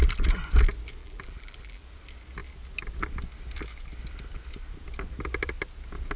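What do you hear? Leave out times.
Metal climbing gear (carabiners and quickdraws) clinking and scraping against granite during a lead climb, with many small clicks and knocks. A steady low rumble of wind runs on the microphone.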